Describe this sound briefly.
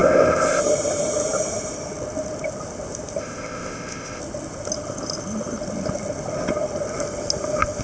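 Underwater sound picked up through a camera housing.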